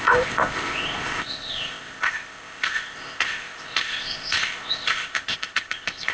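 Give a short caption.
A metal stake being driven into the ground with the back of an axe.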